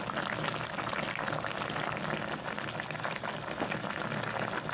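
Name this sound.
boiling sauce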